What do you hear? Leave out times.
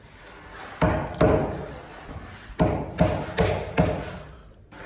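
Claw hammer striking a wood chisel to cut a mortise in a timber beam: repeated sharp knocks in short runs with brief pauses between them.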